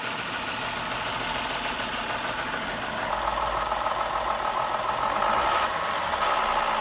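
2011 BMW 528i's N52 inline-six idling rough and loud, with a clattering sound like a diesel truck. The cause was failing VANOS units coming apart, with broken-off bolts in the oil pan. A stronger, higher sound joins the running about halfway through.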